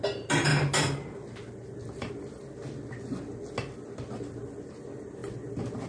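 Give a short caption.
Metal kitchenware clattering.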